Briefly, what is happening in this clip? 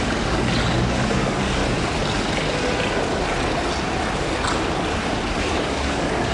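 Steady rushing noise of wind buffeting the camera microphone outdoors.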